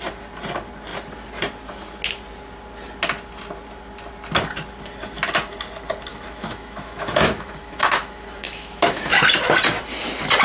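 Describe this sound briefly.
Clicks, knocks and rattles of a disassembled LCD TV's plastic casing and metal panel frame being handled, tilted up and set back down.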